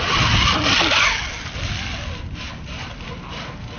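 A loud rushing noise for the first second or so, then rhythmic rasping strokes, a few a second, from a rope toy rubbing and swinging on its overhead line with a dog hanging from it.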